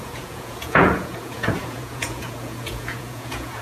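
A single thump about a second in, then a softer one, with faint scattered ticks over a low steady hum.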